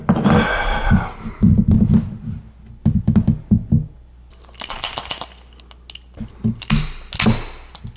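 A wooden spark-plug puzzle box shaken and tilted in the hands: its sliding metal rods knock about inside in irregular clusters of clicks and thunks, with sharper clicks later on. The metallic click of one rod striking hidden metal inside is the clue to the puzzle.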